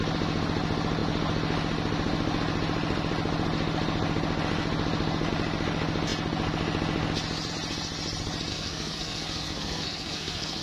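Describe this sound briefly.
Homemade circular sawmill bench driven by a stationary diesel engine, ripping a long timber plank: the engine runs steadily under load while the blade cuts with a harsh high whine.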